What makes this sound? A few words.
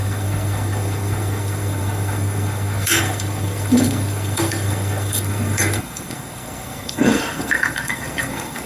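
cutlery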